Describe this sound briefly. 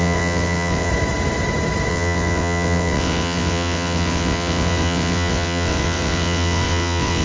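UH-60 Black Hawk helicopter heard from inside the cabin in flight: a steady, loud rotor and engine rumble with a steady high whine over it.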